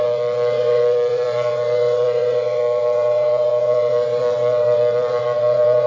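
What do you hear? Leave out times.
Federal Thunderbolt 1000T siren with a 4/5 chopper sounding a steady two-note chord at full speed, swelling and fading in loudness as the horn rotates.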